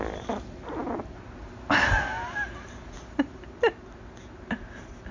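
A newborn baby's short creaky grunts and a squeak, followed by a few soft clicks.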